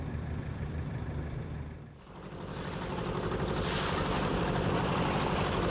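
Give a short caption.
Small wooden motorboat under way: its engine running with a fast, even beat, and water rushing and splashing past the hull.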